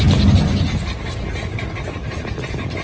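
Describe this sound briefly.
American Bully puppies panting.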